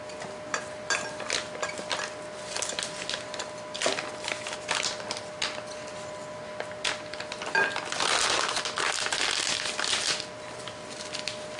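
Clear plastic crinkling and rustling as it is handled, densest for about two seconds past the middle, among scattered light clicks of kitchen utensils and a single knock near the end.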